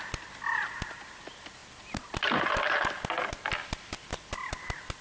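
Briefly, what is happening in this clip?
Horned rams, ibex and goats butting heads.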